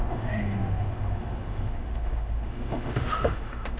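Low steady rumble of a vehicle's engine, heard from inside the cab with the window down, with a few faint clicks near the end.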